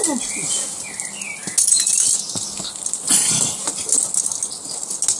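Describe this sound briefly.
A black Labrador moving about on concrete paving with a rubber toy football in its mouth: a run of sharp clicks and scuffs, with a few short high chirps.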